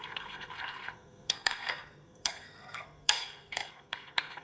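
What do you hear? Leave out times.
Metal spoon stirring yogurt in a ceramic bowl.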